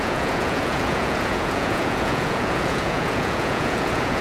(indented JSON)
{
  "title": "Herserange, France - Rain symphony - II - Largo ma non troppo",
  "date": "2019-02-10 13:50:00",
  "description": "This is a one hour sound of the rain onto the gigantic roofs of an abandoned factory. This warehouse is the Herserange wire drawing plant, located in Lorraine, France. It has been in a state of abandonment for 20 years. In 1965, Longwy area was the lifeblood of 26,000 steelmakers. Today, absolutely everything is dead. Areas are devastated, gloomy and morbid.\nFortunately, I had the opportunity to make a poetic visit, since I had the rare and precious opportunity to record the rain in all its forms. The gigantic hangar offers a very large subject, with many roof waterproofing defects.\nI made two albums of this place : a one-hour continuity of rain sound (the concerto) and a one-hour compilation of various rain sounds (the symphony). Here is the sound of the symphony.\nII - Largo ma non troppo",
  "latitude": "49.52",
  "longitude": "5.81",
  "altitude": "274",
  "timezone": "GMT+1"
}